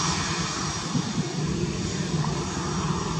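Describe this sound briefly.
Airbus A320 jet engines running as the airliner rolls along the runway on its landing roll, ground spoilers raised.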